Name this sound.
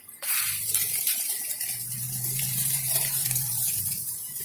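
pigeon wings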